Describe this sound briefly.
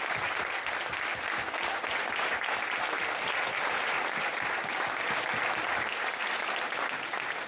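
Crowd applauding.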